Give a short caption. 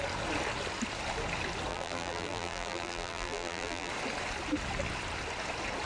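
Steady rush of flowing water, even and unbroken.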